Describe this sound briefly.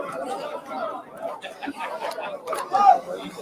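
Low background chatter of voices.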